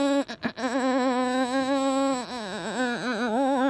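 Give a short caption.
A sustained reedy tone made at the mouth into a cupped fist. It holds one steady pitch while its tone wavers quickly in a wah-wah fashion.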